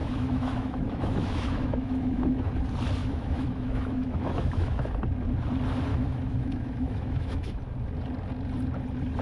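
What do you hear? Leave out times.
Outboard motor on a small inflatable boat running at a steady pitch.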